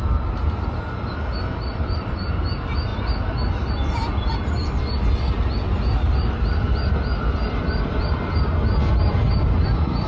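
Mallard duckling peeping, a thin high peep about twice a second, the contact call of a duckling separated from its mother. Under it runs a steady low rumble.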